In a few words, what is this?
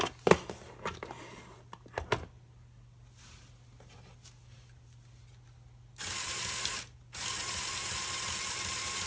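toy motor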